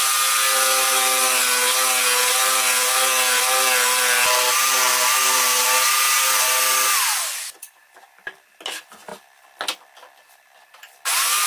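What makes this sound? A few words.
jigsaw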